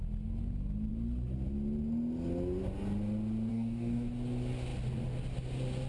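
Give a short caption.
Car engine heard from inside the cabin.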